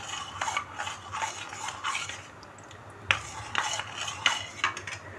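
Metal spoon stirring custard powder into milk in a plastic bowl: faint, irregular scrapes and clicks of the spoon against the bowl, with one sharper tap about three seconds in.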